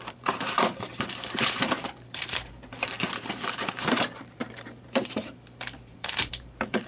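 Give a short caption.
Plastic shrink wrap being torn off a sealed hobby box of trading cards and crinkled, with scattered clicks and taps as the cardboard boxes are handled.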